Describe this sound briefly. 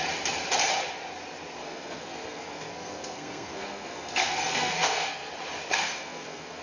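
Rollform line for steel CD drywall profiles running steadily, with several louder bursts of metallic clatter.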